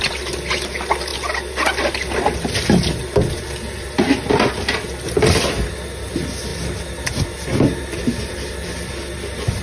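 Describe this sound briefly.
Kitchen tap running into a stainless steel sink during hand dishwashing, with irregular knocks and clatters of plastic containers and dishes being handled and water splashing.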